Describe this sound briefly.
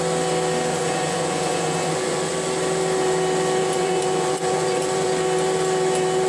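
Cat 289D3 compact track loader's diesel engine and hydraulics running steadily at working throttle, heard from inside the closed cab: a constant drone with a steady whine over it while the machine grades dirt with its dozer blade.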